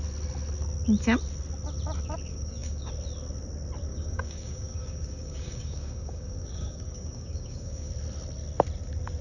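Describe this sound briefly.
Backyard hens clucking softly as they forage.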